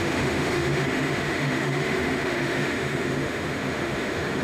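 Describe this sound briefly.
Pacific PR-90 kitchen exhaust hood's mixed-flow fans switched on with a click, spinning up to a steady whirring hum.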